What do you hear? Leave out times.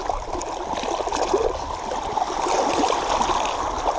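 Small waves lapping and trickling against the rocks at the water's edge.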